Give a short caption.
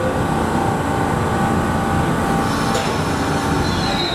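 New York City subway train running, a steady loud rumble with faint whining tones over it.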